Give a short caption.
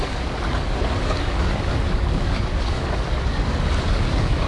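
Motorboat engines running over the wash of waves, with wind buffeting the microphone.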